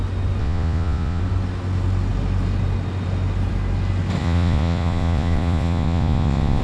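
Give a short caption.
A boom lift's engine running steadily with a low drone.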